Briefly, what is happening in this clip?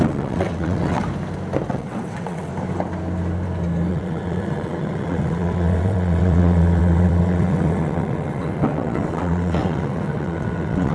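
Liebherr R954C high-reach demolition excavator's diesel engine running steadily under load, while its crusher jaws break concrete, with scattered knocks and crashes of rubble falling.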